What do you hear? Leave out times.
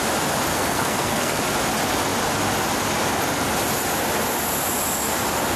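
Steady, loud rushing hiss of a double-head water-jet cutting machine at work on a glass-cutting line.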